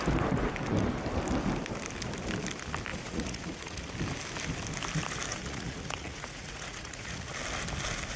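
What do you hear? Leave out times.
Thunder rumbling: it starts suddenly and loudly.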